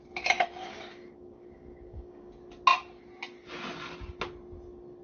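A spoon and saucepan clinking and clattering a few times as cream of chicken soup and milk go into the pan, with a short scraping noise about four seconds in. A steady low hum runs underneath.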